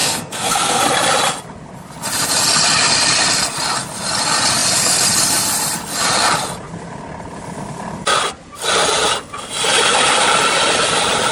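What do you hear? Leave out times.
Turning tool cutting into wood spinning on a large wood lathe: a continuous rasping scrape, broken by several brief gaps.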